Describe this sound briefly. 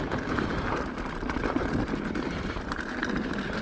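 Mountain bike descending a rough dirt trail: steady tyre noise over the ground with the bike rattling and clattering, swelling and easing with the terrain.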